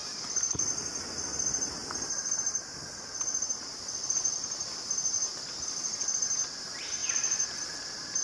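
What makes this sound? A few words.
insects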